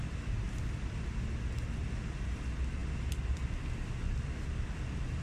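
Steady low rumbling background noise, with one faint tick about three seconds in.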